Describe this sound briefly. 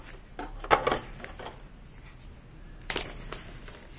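Cardboard phone box, paper insert and packaging being handled.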